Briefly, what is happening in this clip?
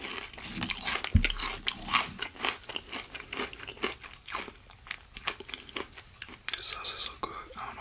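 Close-miked crunching bites and chewing of crisp fried plantain chips, a dense run of short crackles.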